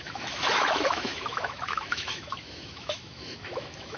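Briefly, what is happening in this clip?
Shallow, muddy creek water sloshing and trickling in irregular swells.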